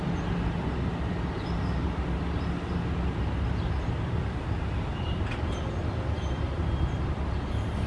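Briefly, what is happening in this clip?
Steady rumble of an NJ Transit commuter train pulling away from a grade crossing.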